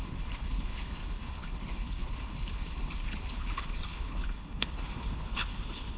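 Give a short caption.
Outdoor ambience on a riverbank: a steady low rumble under a constant high-pitched drone, broken by a few sharp clicks.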